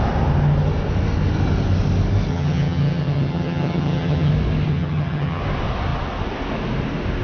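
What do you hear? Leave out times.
Road traffic on a busy city street: cars and a bus driving past, a steady mix of engine hum and tyre noise that swells louder several times as vehicles pass close.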